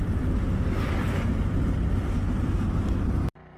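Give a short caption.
Cabin noise of a van driving: a steady, loud low rumble of engine and road.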